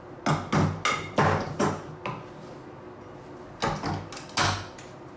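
Sharp knocks and clatters of a spatula and a glass mixing bowl, about six in the first two seconds. About two-thirds of the way in come three more knocks as the bowl is seated on a stand mixer and the mixer's tilt head is lowered, ending in a loud clunk.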